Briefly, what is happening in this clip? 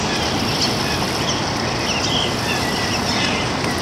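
Natural wetland ambience.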